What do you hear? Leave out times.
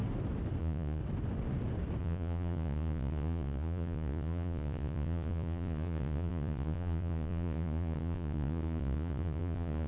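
Steady drone of a Rans Coyote ultralight's engine in cruising flight, mixed with rushing wind over a microphone mounted under the fuselage.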